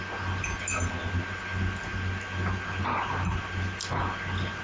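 Steady low hum that swells and fades slowly, with a faint high whine, under a few soft clicks from the computer mouse or keyboard. One low thump comes about three and a half seconds in.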